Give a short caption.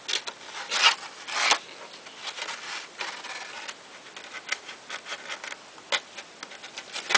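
Stiff card pages of a pop-up book being turned and handled.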